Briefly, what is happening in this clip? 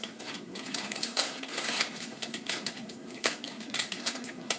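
Wrapping paper crinkling and tearing in irregular bursts as a small gift is unwrapped by hand.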